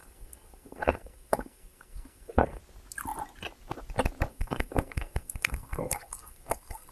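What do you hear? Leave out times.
Close-miked chewing and biting of yakgwa cookies.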